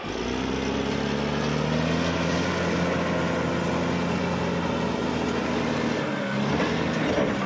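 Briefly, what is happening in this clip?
Caterpillar D6R XL bulldozer's diesel engine working under load while pushing dirt and rock. Its pitch rises and falls over and over as the load changes, with a few brief drops in level.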